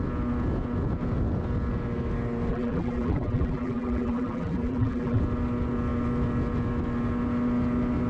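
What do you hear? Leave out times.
Snowmobile engine running under throttle while the sled travels.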